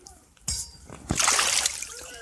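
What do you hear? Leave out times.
Pool water splashing.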